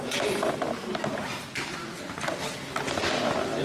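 A scattering of irregular sharp clicks and taps, a few of them louder knocks, over murmuring voices in a hall.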